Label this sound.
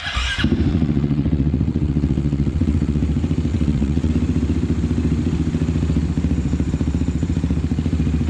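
engine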